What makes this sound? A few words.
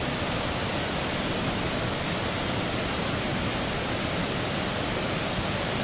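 waterfall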